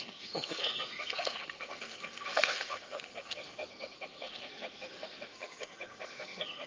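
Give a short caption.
Dog panting quietly while lying in a shallow muddy puddle, with faint sloshing of the water around it.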